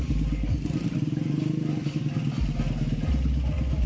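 Deep bass from a large outdoor sound system's subwoofers, coming and going in long stretches, under motorcycle engines running close by.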